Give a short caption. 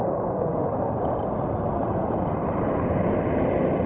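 Jet engines of a flying-wing stealth bomber passing overhead: a steady, loud rushing noise that holds even throughout.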